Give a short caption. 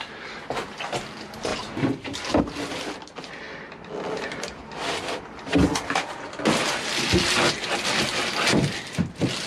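Plywood floor boards being handled and laid in a small van's load area.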